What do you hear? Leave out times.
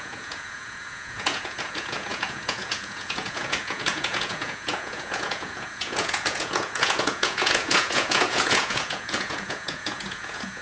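Crinkling and tapping of a foil-lined pudding-powder sachet as it is shaken out over a glass of cold milk. Scattered clicks throughout.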